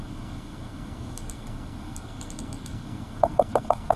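Computer keyboard typing: after a few faint clicks, four quick, loud keystrokes come near the end, typing out the start of a word.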